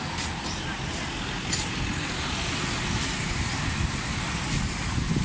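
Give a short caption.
Road traffic running past: a steady low rumble of vehicle engines and tyres.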